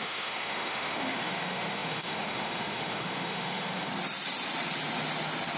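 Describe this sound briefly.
Garelu (lentil-dough fritters) deep-frying in hot oil in a steel kadai: a steady sizzle with scattered sharp pops.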